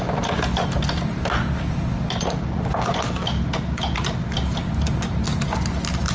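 Scattered light clicks and taps as a Big Shot die-cutting machine's crank finishes turning and its clear plastic cutting plates and framelit die are lifted apart by hand, over a low steady hum.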